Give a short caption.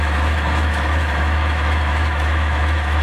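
An engine running steadily at an even speed, with a strong, unchanging low hum.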